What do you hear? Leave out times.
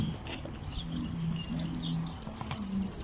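Wooden spoon stirring thick boiling pea soup in a cast-iron cauldron, with soft bubbling and scattered light knocks and clinks.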